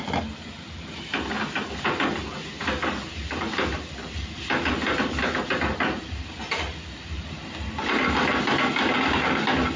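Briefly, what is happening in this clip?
Vegetables sizzling in a hot wok over a gas flame, broken by repeated bursts of stirring and tossing, the utensil scraping and rattling against the pan.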